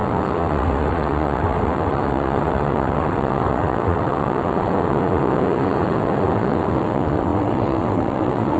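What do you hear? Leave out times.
Steady outdoor urban background rumble, like distant traffic, with no distinct events.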